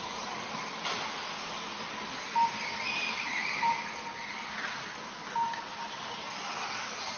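Radio-controlled 4WD racing buggies running on the track, motors whining up and down in pitch through the middle. Three short beeps from the lap-timing system sound about two and a half, three and a half and five and a half seconds in as cars cross the timing line.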